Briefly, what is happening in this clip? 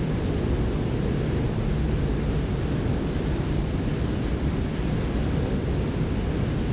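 Steady roar of a fast-flowing river, an even low rushing noise that does not change.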